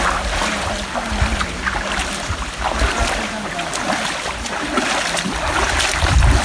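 Bare feet splashing and sloshing as several people wade through a shallow stream, with some wind on the microphone.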